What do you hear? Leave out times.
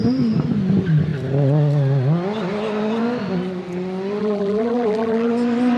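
Peugeot 306 Maxi kit car's 2.0-litre XU10J4RS inline-four rally engine running at high revs.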